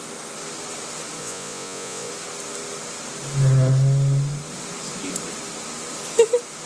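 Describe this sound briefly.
Electric fan running steadily.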